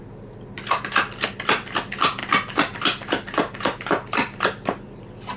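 A tarot deck shuffled in the hands: a quick, even run of card slaps, about five a second, starting about half a second in and stopping about a second before the end.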